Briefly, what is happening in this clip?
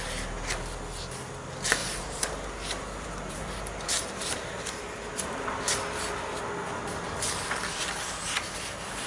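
Pages of a thick handbound book being turned by hand one after another: a steady paper rustle with about a dozen crisp, irregularly spaced page flicks.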